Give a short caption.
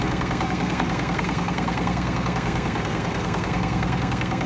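Boat engine running steadily, a loud, even drone with a strong low hum.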